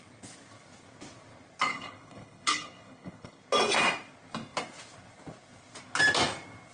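Stainless steel pot and lid handled in a kitchen: a few light clinks, then the lid set on with a ringing clang about four seconds in. A second metallic clank follows a couple of seconds later as the pot goes onto the gas stove's grate.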